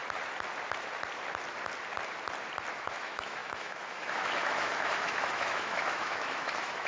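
Audience applauding in a hall, with one person's sharp, evenly spaced claps close to the microphone, about three a second, which stop about three and a half seconds in. The applause then swells and tapers off near the end.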